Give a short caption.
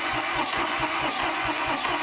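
Massey Ferguson 1010 diesel engine cranking on its starter with starting fluid in the intake, turning over in steady, even compression pulses and trying to fire without catching.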